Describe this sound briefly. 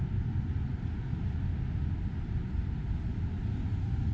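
Steady rumble of city street traffic.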